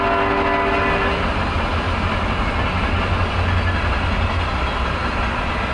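Freight locomotive air horn sounding a steady chord of several tones, cutting off about a second in. It is followed by the steady low rumble of the freight train rolling past.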